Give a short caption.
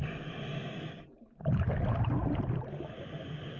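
A scuba diver's breathing through a regulator, heard underwater.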